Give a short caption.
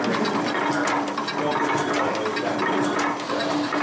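Antique stationary gas engine running, its exhaust piped outside so that mainly its mechanical clatter is heard.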